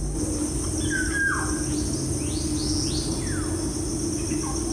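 Birds chirping, with a handful of short sliding calls, over a steady high-pitched insect drone.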